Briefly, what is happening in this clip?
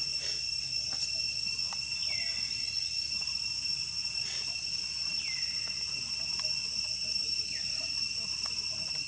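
Steady insect chorus, a continuous high-pitched drone of several shrill tones.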